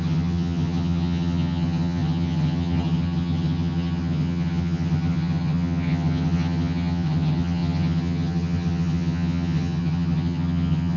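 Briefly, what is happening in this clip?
Many motorcycle engines running together in a steady, dense low rumble with no single bike standing out.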